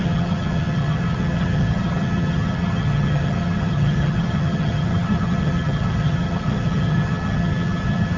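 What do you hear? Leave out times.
Steady drone of a helicopter's rotor and turbine engine, heard from aboard: a constant low sound that pulses slightly, with a few faint steady higher tones over it.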